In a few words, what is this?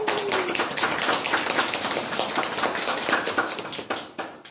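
applause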